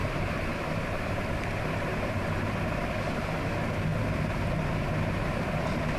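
Steady low background hum and hiss.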